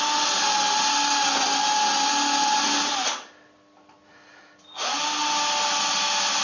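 Handheld power drill boring holes in the wooden boards of a birdhouse: two runs of about three seconds each, with a short pause between them.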